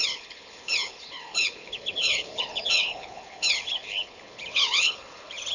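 Birds chirping: a run of quick, high calls, each sweeping down in pitch, about two a second, with other birds' shorter chirps overlapping in the middle.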